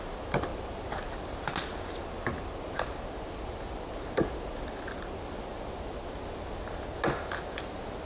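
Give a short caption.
Small axe chopping wood.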